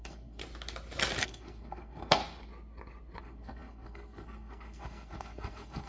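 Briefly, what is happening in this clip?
Bernese mountain dog panting steadily, with small wet mouth clicks.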